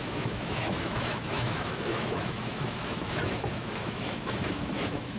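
Rustling and soft bumps of a person shifting and settling face down on an upholstered bed cushion, with clothing and bedding brushing against it in irregular bursts.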